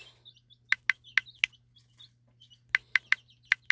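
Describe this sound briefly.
Touchscreen phone keyboard tapping as a search query is typed.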